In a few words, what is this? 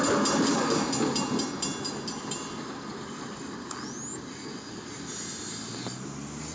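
freight train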